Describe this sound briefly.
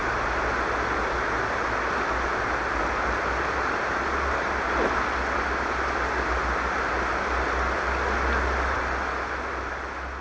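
Shallow river water rushing steadily over rocks in a riffle.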